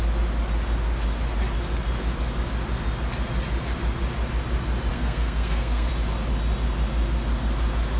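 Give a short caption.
Steady low rumble of ship diesel machinery with a faint constant hum, under wind buffeting the microphone.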